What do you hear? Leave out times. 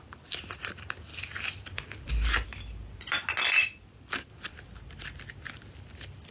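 Glossy slime being pulled and peeled out of small clear plastic moulds: sticky crackling and tearing as it comes away, with sharp clicks and taps of the plastic. The sounds come one by one at irregular gaps.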